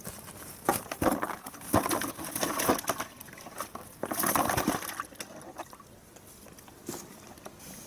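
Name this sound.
water splashing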